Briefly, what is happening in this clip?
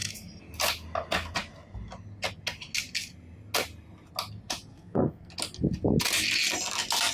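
Small magnetic balls clicking and snapping against each other as blocks of them are handled, with short scraping runs as a plastic scraper is pushed between rows to split them off.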